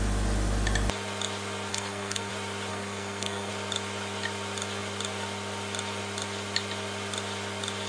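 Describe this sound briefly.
Computer mouse clicking now and then, in faint irregular clicks over a steady low electrical hum.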